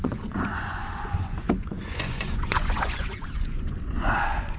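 Shimano Vanford 1000 spinning reel whirring in two spells, about a second long early and a shorter one near the end, while a pinkie snapper is played on ultra-light line. Scattered clicks fall between the two spells, and wind rumbles on the microphone throughout.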